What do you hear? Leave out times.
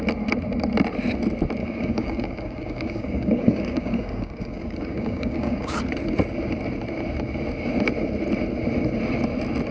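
Dog sled moving through deep fresh snow: a steady scraping rush of the runners and the team plowing through the snow, with occasional sharp clicks.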